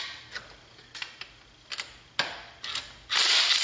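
A few short metal clicks as a socket and extension are set on a bolt. About three seconds in, a cordless drill starts spinning steadily, backing out a thermostat housing retaining bolt.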